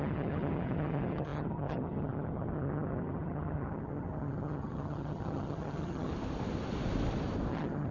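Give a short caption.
Whitewater river rapids rushing loudly and steadily, heard close up from the river.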